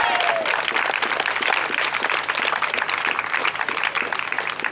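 A small group of people applauding, the clapping thinning out and dying away.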